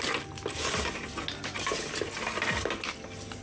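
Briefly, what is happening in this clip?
Hands squeezing and kneading pounded palm nut fibre in hot water in a metal bowl: wet squelching and sloshing of the palm juice, with small clicks of the nuts against the bowl, as the juice is worked out of the chaff.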